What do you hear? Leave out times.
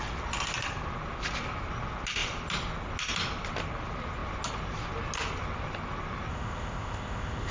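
Long-handled ratchet wrench clicking in short, irregular runs of sharp metallic clicks as connecting-rod cap bolts are tightened, over a steady low hum.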